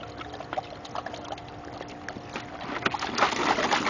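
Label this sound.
water splashing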